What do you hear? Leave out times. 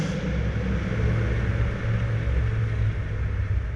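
Turbocharged 1JZ-GTE VVT-i straight-six of a mk3 Toyota Supra accelerating hard in a tunnel.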